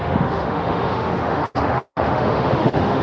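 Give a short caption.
Road traffic with wind on the microphone: a steady rush of vehicle noise and low rumble.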